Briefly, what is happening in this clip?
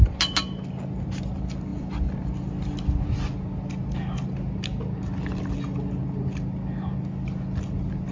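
Eating sounds: slurping and chewing of thin cornmeal porridge (hutu) from a stainless-steel bowl.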